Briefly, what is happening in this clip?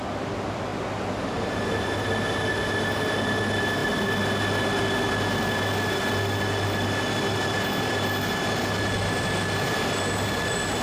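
A Yamagata Shinkansen Tsubasa E3-series train pulls into the platform and slows to a stop.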